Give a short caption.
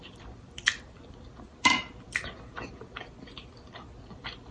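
Close-miked chewing of spicy instant noodles: soft, wet mouth clicks scattered throughout.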